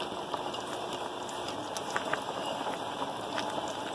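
Fish curry simmering in a wide pan: a faint, steady bubbling hiss with small scattered pops.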